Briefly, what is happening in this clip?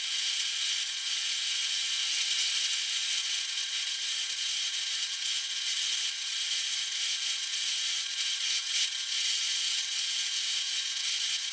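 Light clicks and scrapes of metal parts being handled.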